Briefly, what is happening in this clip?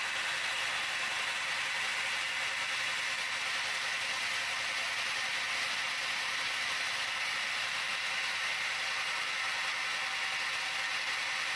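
A large band sawmill running, its blade cutting lengthwise through a big teak log, with a steady mechanical whine.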